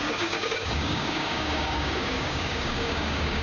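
A patrol car's engine starting about half a second in and then idling with a steady low hum, after a sharp click near the start.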